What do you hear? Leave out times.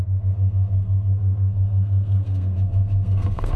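Cable-car cabin humming and rumbling along the haul rope, the rumble growing and pulsing as it nears a support tower.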